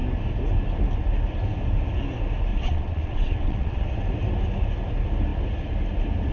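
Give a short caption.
Passenger train running along the rails, a steady low rumble of wheels and carriage heard from inside the car, with a couple of faint clicks.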